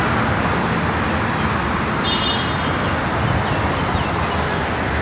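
Steady outdoor city background noise, an even traffic-like hum, with a brief faint high chirp about halfway through.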